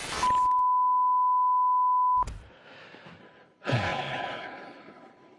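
A steady high-pitched censor bleep held for about two seconds and cut off sharply, then a long breathy sigh that fades out.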